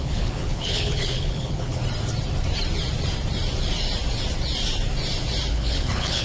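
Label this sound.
knitting needles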